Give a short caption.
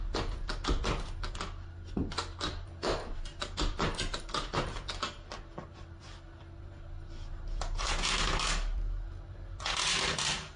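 New carpet being set onto the tack strip along a wall with a knee kicker and a hand tucking tool: a run of quick clicks and taps.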